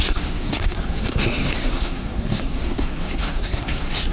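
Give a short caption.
A stack of baseball cards being flipped through by hand.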